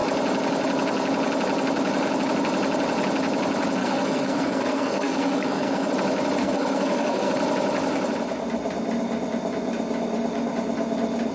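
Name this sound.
model steam engine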